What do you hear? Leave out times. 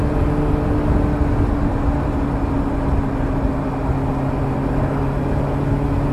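Suzuki GSR750's inline-four engine through a Fuel slip-on exhaust with the dB-killer fitted, heard from the moving bike over wind and road rush.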